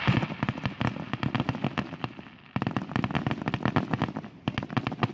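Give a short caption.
Fireworks display: aerial shells bursting into a dense, rapid crackle of many small pops.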